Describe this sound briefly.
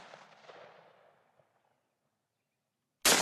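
AR-15 rifle in .223/5.56 firing single shots.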